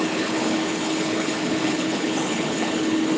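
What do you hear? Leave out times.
Polyester fibre opening and pillow-filling machine running.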